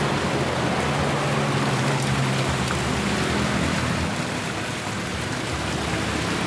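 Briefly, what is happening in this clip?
Koi splashing and churning the pond surface as they crowd in to feed, over a steady wash of running water, swelling louder a few times.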